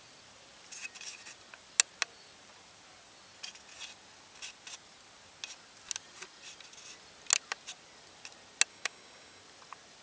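Scattered sharp clicks and a few short rustles over a faint hiss.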